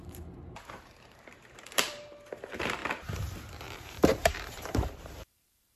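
Rustling of a glove being pulled on, then footsteps on a tile floor with a few sharp knocks. The sound cuts off suddenly about five and a half seconds in.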